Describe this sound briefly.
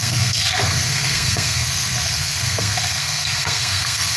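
Floured tiny impun fish deep-frying in hot oil in a wok: a steady sizzle.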